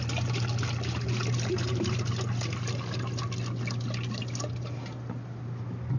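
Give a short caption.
Water pouring and splashing over a steady low hum.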